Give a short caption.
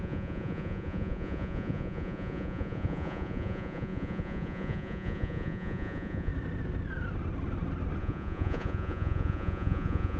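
Engine of the moving vehicle carrying the camera, over heavy road and wind rumble.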